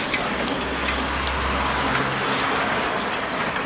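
Vintage East German 'Bat' gasoline blowtorch burning with a steady rushing hiss, its flame still large and yellow because the burner has not yet warmed up enough to vaporise the fuel fully. Light clicks come from the brass hand pump as it is stroked to build pressure in the tank.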